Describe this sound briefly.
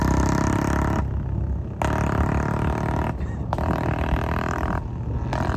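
Royal Enfield Bullet's single-cylinder engine through a short-boot exhaust, riding along with the throttle opened and shut several times. No backfire pops come.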